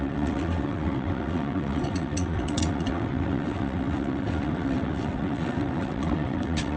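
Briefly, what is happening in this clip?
A few clinks and knocks as a ceramic bowl, a small dish and chopsticks are handled and set down on a plastic cutting board, one clink ringing briefly. A steady low hum lies under them.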